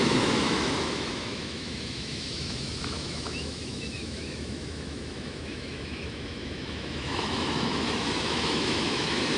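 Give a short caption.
Sea surf breaking on a sandy shore and washing up the beach.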